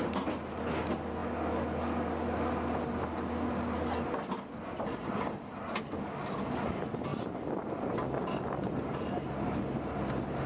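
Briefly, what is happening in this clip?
Botchan Ressha replica steam-style tram riding on street track.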